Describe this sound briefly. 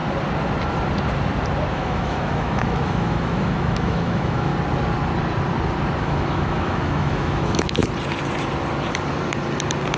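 Steady city road traffic: cars and engines running by, a continuous rumble with a low hum.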